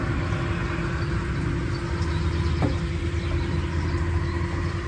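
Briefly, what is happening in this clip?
FJD VIDAR Z42P mower running at a standstill: a steady hum with a constant tone and low rumble.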